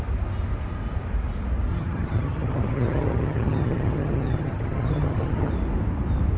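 Boeing 777-200ER's twin Rolls-Royce Trent 892 turbofans at takeoff thrust as the airliner climbs out: a steady, loud low rumble and roar.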